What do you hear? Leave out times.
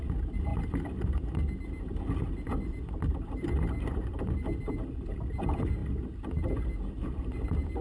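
Wind and water noise on a small boat in choppy water, a steady low rumble with irregular sharp snaps and knocks from a flag flapping hard in gusty wind and waves against the hull.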